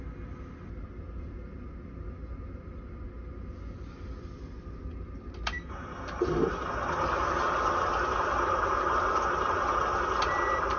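TOTO toilet privacy button playing its recorded flushing-water sound through a small speaker: a beep about five and a half seconds in, then a steady rushing-water hiss for about six seconds that cuts off suddenly. A low, steady hum from the ship runs underneath.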